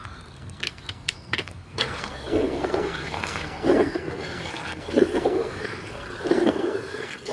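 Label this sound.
ladle stirring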